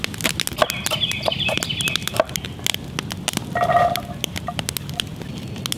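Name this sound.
campfire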